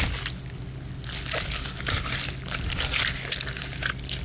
Blood Gush and Squelch
Sounds of blood/flesh being squeezed, gushing and squelching. Created by squeezing watermelon innards.